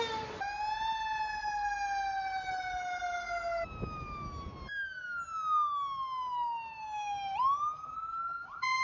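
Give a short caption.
A run of emergency-vehicle sirens, one after another, each a wail sliding slowly up and down in pitch, with abrupt cuts between them. An ambulance siren opens the sequence.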